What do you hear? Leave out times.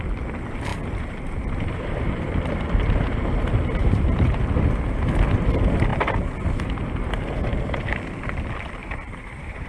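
Mountain bike riding a rough, rooty trail: wind rushing over the camera microphone together with tyre roll and sharp clicks and rattles from the bike.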